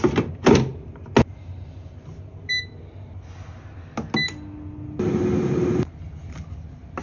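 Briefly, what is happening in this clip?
Metal tongs clicking against an air fryer basket as chicken wings are laid in, the basket pushed home with a sharp clunk, and two short beeps from the Xiaomi air fryer's touch panel.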